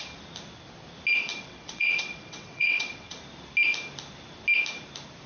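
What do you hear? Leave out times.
Handheld barcode scanner beeping as it reads the serial codes on Prius hybrid battery modules.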